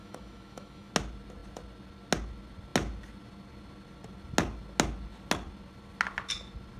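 Small mallet tapping the end of a brushless DC fan motor's shaft, six sharp knocks spread over about four seconds, to drive the shaft out so the bearings can be replaced. A quick run of lighter clicks follows.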